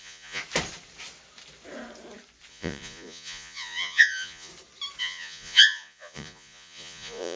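Miniature schnauzer puppies at play: a run of short, high-pitched yips and squeaky cries about halfway through, among scattered thumps as they tumble.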